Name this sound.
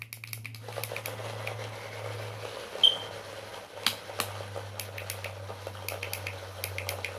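blender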